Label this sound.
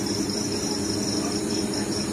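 cricket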